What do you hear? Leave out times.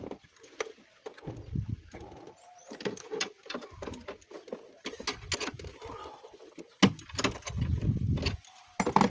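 Metal hand tools clicking and clinking against the Peugeot 307CC's 2.0 L petrol engine, scattered sharp ticks and knocks.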